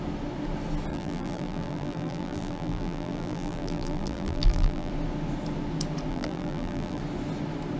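Scattered light clicks of a computer keyboard over a steady low hum with several held tones.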